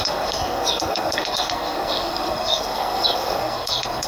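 Irregular sharp clicks of the fishfinder's front-panel buttons being pressed, several quick presses near the start and a few more near the end, as the sonar menu is opened.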